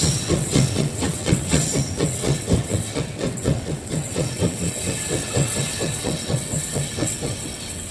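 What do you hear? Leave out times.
Steam locomotive pulling away, its exhaust beating out a fast, even chuff that fades as it draws off into the distance.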